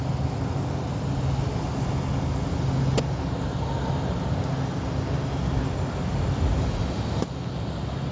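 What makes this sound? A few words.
golf club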